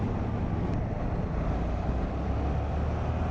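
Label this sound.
motorcycle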